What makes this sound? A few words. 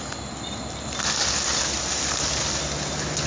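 branches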